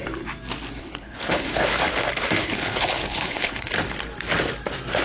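Clear plastic bag and tissue-paper packing crinkling as they are handled. It starts about a second in and goes on as dense, irregular crackling.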